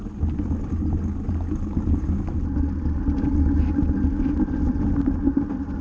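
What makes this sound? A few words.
mountain bike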